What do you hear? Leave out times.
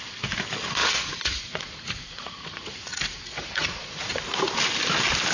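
A hand hoe chopping into dry soil, with crunching and rustling of dry bamboo leaves and twigs as it strikes and as feet move over the litter.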